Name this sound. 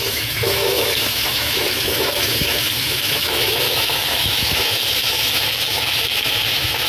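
frying vegetables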